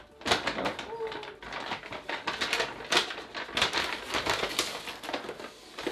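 Brown paper bag being unrolled and pulled open, crinkling and rustling in a quick run of crackles.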